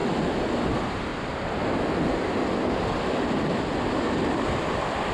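Waves surging and breaking against shore rocks, a continuous wash of surf, with wind buffeting the microphone.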